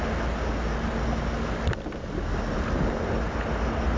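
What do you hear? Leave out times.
Motorboat under way: a steady rush of wind and water over a low engine drone with a faint steady hum.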